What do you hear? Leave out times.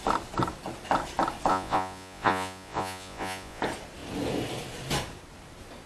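Knife chopping on a cutting board.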